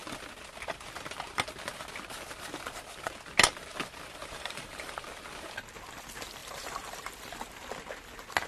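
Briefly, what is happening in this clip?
Bristle paintbrush scrubbing a metal bubble-level body in foamy, soapy liquid.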